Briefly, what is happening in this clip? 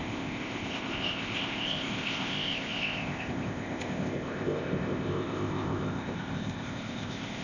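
A train moving through the station.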